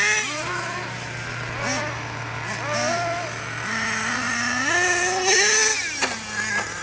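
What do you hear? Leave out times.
Small nitro engine of a radio-controlled off-road monster truck, revving up and down again and again as it is driven.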